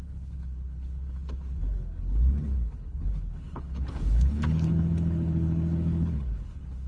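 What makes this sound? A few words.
car engine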